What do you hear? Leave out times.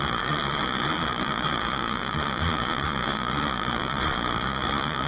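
Racing kart engine idling steadily while the kart sits stationary, muffled as heard by an onboard camera.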